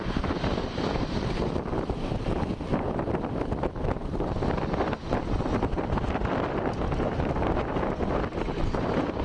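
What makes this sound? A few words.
wind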